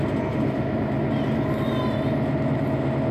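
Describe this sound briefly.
Mercedes-Benz Citaro city bus engine idling at a stop.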